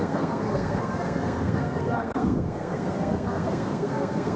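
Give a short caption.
Passenger boat under way at sea: a steady engine drone under rushing water from the hull's wash, with wind buffeting the microphone.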